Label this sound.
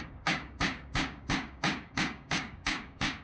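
hammer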